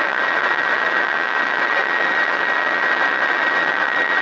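CB radio receiver on channel 28 (27.285 MHz) giving out a steady rush of band static between transmissions, with a thin, steady, high whistle running through it.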